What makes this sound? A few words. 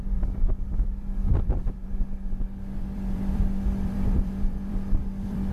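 outboard motor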